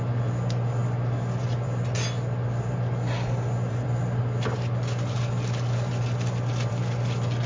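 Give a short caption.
Metal spatulas scraping and tapping on the frozen steel plate of a rolled-ice-cream cold plate.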